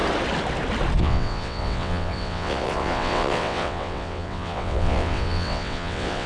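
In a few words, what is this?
wind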